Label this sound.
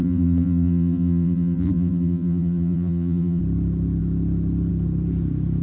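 car engine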